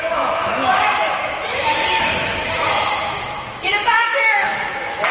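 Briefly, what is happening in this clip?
Basketball game noise in a gymnasium: unclear voices and shouts from spectators and players echoing in the hall, with a basketball bouncing on the wooden court.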